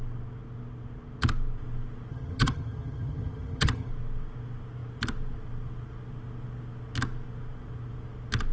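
Single key presses on a computer keyboard, about eight of them spaced a second or two apart, over a faint steady low hum.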